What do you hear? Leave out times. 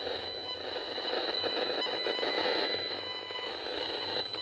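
Safe and Sound Pro II broadband RF meter's audio output: a continuous crackling hiss with several steady high whistling tones, the sound of the microwave signals it is picking up, which the owner puts down to a distant cell tower. It shifts a little as the meter is moved around.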